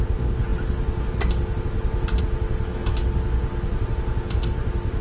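Computer mouse clicking: four pairs of sharp, quick clicks spaced about a second apart, over a steady low hum.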